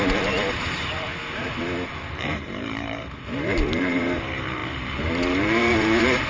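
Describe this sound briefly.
Motocross bike engine heard from on board, revving up in repeated sweeps and dropping back as the rider shifts and rolls off the throttle over the track, with a steady rush of wind and dirt noise on the microphone.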